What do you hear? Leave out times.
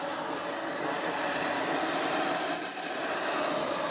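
Kingtech K140 model jet turbine in an F1 Fortune RC jet running as it taxis, a high whine over a rushing jet noise.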